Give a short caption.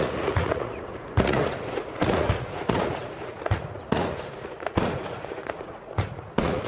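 Lesli Z-Willow 25-shot fan cake firing.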